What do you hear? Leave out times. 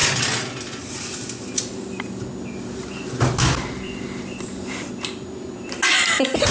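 A knock as a metal baking pan goes onto the oven rack.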